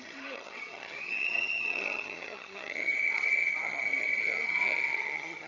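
A wrestling referee's whistle blown twice: a short blast about a second in, then a long blast of nearly three seconds, slightly lower in pitch, over background voices.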